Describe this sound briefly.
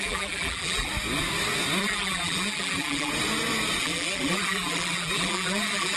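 Several small dirt bike engines running and revving at once, their pitches rising and falling over one another.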